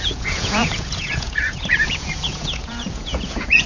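A crowd of ducklings peeping: many short, high chirps overlapping without a break.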